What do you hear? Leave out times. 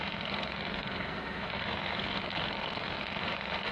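Class 121 diesel railcar's underfloor diesel engines idling steadily while the railcar stands.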